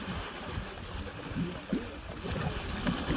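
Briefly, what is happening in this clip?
Shallow river water flowing and splashing around two young Asian elephants rolling and wrestling in it, with a low rumble of wind on the microphone.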